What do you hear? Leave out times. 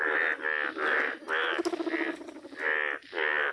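Chorus of Indian bullfrogs (Hoplobatrachus tigerinus), the males' breeding calls: many overlapping croaks repeating rapidly.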